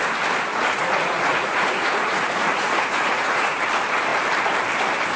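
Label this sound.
applause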